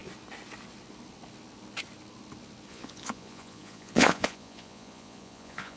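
Maltese puppies scuffling at play: scattered light clicks and knocks, with a louder double knock about four seconds in.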